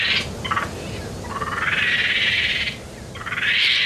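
Tropical forest animal calls: high-pitched trilling calls that swell and fade in several waves, the longest about a second and a half.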